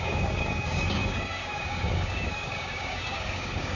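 Diesel engine of a JCB 3DX backhoe loader running steadily as the machine drives forward.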